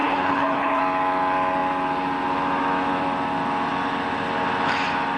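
Light aircraft's 100 hp two-stroke engine and propeller droning steadily as the plane flies past in climbing flight.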